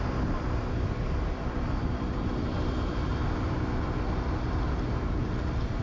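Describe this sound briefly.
Motorbike running on the road, a loud steady engine note.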